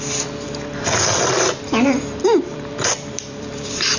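Wet handling and eating noises from a red shrimp being pulled apart with gloved hands: a noisy wet burst about a second in, two short hummed "mm" sounds, and a couple of sharp clicks near the end.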